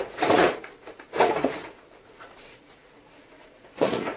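Handling noise as a CRT television is opened up for repair: three short, noisy bursts of knocking and rubbing, near the start, about one and a half seconds in and about four seconds in.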